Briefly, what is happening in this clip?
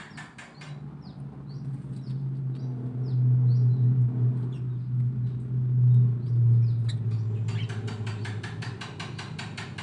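Birds chirping and twittering in quick, dense runs.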